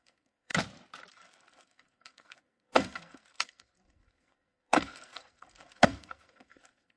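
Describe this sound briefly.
Dry firewood being broken up.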